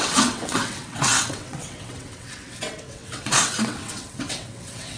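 Children whispering quietly in short breathy bursts.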